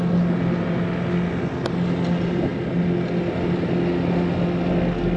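High-speed ferry's engines running, a steady drone.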